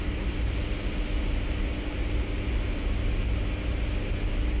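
Steady low hum and hiss of running machinery, with a faint constant tone and no distinct clicks or strokes.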